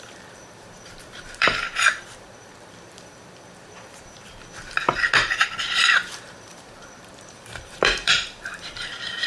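Kitchen knife clicking and scraping against a ceramic plate as it chops soft avocado and raw tuna, in three short bursts of sharp clicks with pauses between.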